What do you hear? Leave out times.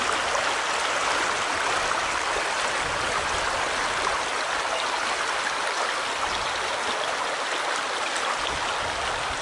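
Shallow stream running over stones and gravel, a steady babbling rush of water.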